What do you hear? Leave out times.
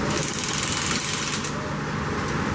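Diesel engine of rail track-laying machinery running steadily.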